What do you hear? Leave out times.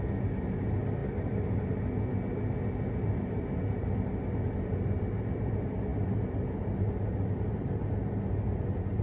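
Tractor engine droning steadily, heard from inside the cab.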